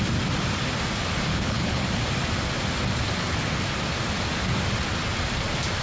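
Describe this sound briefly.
Steady rain falling.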